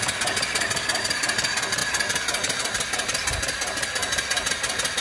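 Horizontal mill steam engine, 2¾-inch bore and 4-inch stroke, running steadily on live steam: a rapid, even beat of exhaust puffs over a steady hiss of venting steam.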